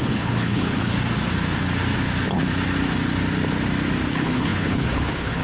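Steady low hum, with one brief sharp sound about two seconds in.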